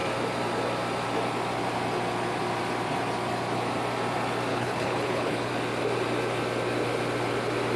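Running aquarium equipment: a steady low hum with a constant hiss.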